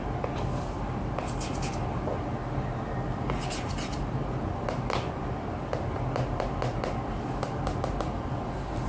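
Handling noise from two smartphones, an iPhone 8 Plus and an iPhone 7 Plus: fingers rubbing and tapping on their backs give a scatter of small clicks and scrapes over a faint steady low hum.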